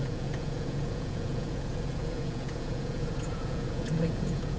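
Car engine idling steadily, a low even hum, with a couple of brief low bumps near the end.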